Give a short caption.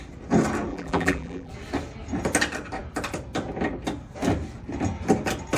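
Metal fittings and hand tools clicking and knocking irregularly as the hot water supply connector is threaded and tightened onto a water heater.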